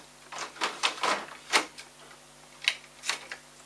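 Plastic toner cartridges being slid back into a colour laser printer's toner bay, giving a series of sharp plastic clicks and knocks at uneven spacing.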